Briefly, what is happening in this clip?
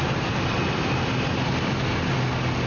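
BMW E36 M3's 3.0-litre straight-six engine heard from inside the cabin at motorway speed, over road and wind noise.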